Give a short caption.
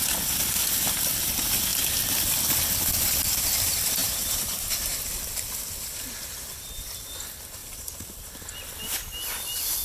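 A flock of sheep trotting and running onto pasture: a patter of many hooves on ground and grass.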